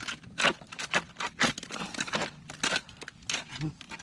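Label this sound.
rocks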